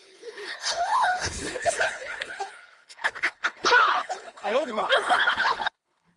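People laughing and talking in short bursts, with a brief gap of silence near the end.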